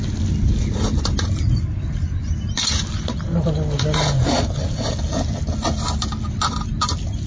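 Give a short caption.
Metal spoon scraping and clinking against an aluminium pot as cooked biryani is stirred and lifted, in irregular short clinks.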